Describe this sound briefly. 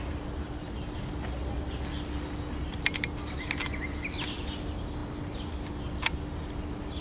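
Outdoor background: birds chirping on and off over a low steady rumble, with three single sharp clicks spread through it.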